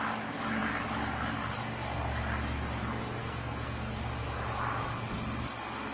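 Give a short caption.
A steady low engine drone.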